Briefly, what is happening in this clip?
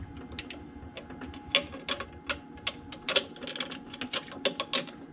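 Irregular sharp clicks and taps of a steel bracket and a car hood-latch assembly knocking together as they are handled and fitted over each other.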